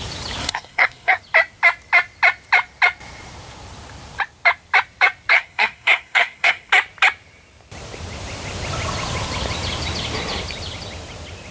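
Hand-worked turkey call making two runs of hen yelps, about ten evenly spaced notes in each, with a short pause between the runs; each note drops in pitch. The yelps are meant to draw in a gobbler.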